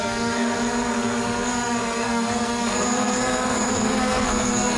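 DJI Mavic Pro quadcopter hovering close by: its motors and propellers give a steady buzzing hum with a thin high whine above it. About three seconds in, the hum shifts in tone and gets slightly louder, with the high whine coming out more strongly.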